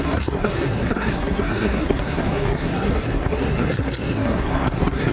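Three outboard motors running at high speed on a planing boat, a steady engine drone under the rush of water and heavy wind noise on the microphone.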